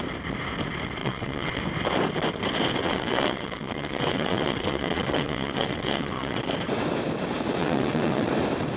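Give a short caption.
Strong wind blowing across the microphone in uneven gusts, mixed with vehicles running on the highway.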